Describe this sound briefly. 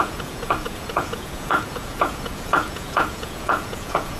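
Condor Nessmuk carbon-steel knife chopping small pickled gherkins on a wooden cutting board.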